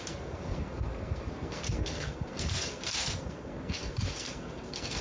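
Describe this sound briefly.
Plastic squeeze bottle of dressing being squeezed over a sandwich, sputtering out in several short, hissing spurts of air and sauce.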